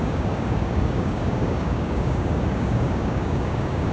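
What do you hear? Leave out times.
Steady rushing of the Chattahoochee River's water, an even, unbroken hiss, with a little low wind rumble on the microphone.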